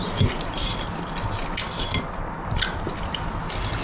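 A handful of light clinks and taps of plates and food being handled on a countertop, four or so short sharp ticks spread over a few seconds.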